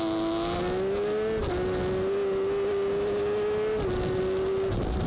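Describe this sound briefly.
Suzuki GSX-R1000 K7's inline-four engine running loud at racing speed from onboard the bike, with steady wind rush on the microphone.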